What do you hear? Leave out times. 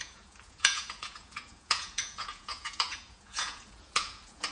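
Metal fork scraping and clinking against a small black bowl while cream cheese and spinach are stirred together, in quick, irregular strokes.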